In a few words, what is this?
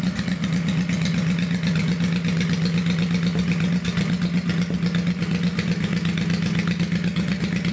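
motorcycle engine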